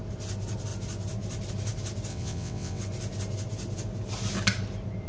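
Salt granules rattling in a cardboard salt canister as it is shaken over a bowl in quick repeated shakes, a soft scratchy hiss. A short thump near the end.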